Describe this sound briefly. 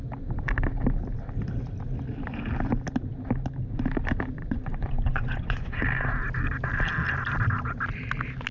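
Underwater sound picked up by a GoPro in its housing in shallow sea.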